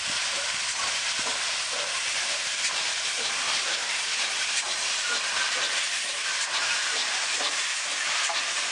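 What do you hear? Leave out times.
AD60-class Beyer Garratt steam locomotive 6029 and its passenger train passing close by with a steady hiss of steam and rolling wheels.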